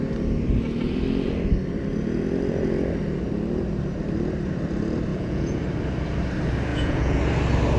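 Motorcycle engines in passing road traffic, their pitch wavering up and down and growing louder near the end as a motorcycle and a sidecar tricycle draw close.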